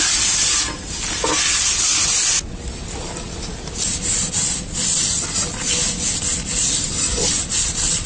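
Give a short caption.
Water poured from a plastic jug onto raw rice in a small metal pot, and the rice swished and rubbed by hand as it is washed.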